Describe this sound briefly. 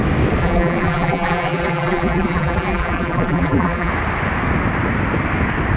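Loud, steady street noise of road traffic.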